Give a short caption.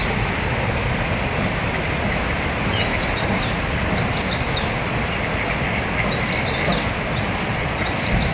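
Black swan cygnet peeping.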